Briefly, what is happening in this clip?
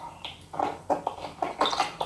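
Live small octopus squelching as it is pulled apart with chopsticks and fingers and slurped up close to the microphone: dense, rapid, sticky wet smacks and clicks.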